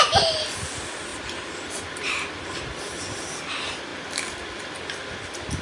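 A brief burst of laughing, exclaiming voices at the start, then quiet eating noises with a few short sniffs and sharp breaths from people eating very spicy noodles.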